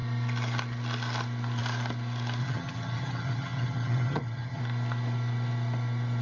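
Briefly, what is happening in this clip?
Vertical slow juicer's motor humming steadily while its auger crushes leafy greens, with crackling and a few sharp snaps.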